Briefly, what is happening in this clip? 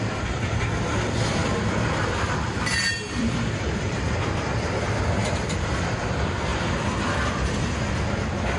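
Norfolk Southern freight train rolling past at a grade crossing: a steady rumble of railcar wheels on the rails, with clickety-clack over the joints.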